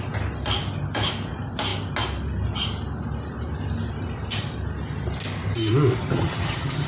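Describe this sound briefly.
A metal spoon clinks and scrapes against a steel frying pan of shrimp in a series of sharp taps.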